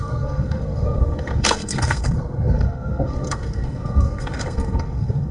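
Car driving slowly over an icy, snow-covered road, heard from inside the cabin: a steady low rumble broken by scattered cracks and crunches from ice and debris under the tyres, the loudest about one and a half seconds in.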